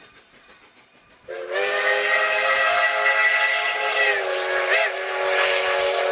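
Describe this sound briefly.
Narrow-gauge K-36 2-8-2 steam locomotive No. 484 approaching, its rhythmic working clatter growing slowly louder.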